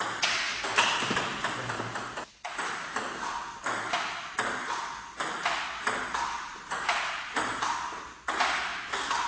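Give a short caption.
Table tennis rally: the plastic ball clicking in quick succession off the table and the bats, one faced with antispin rubber.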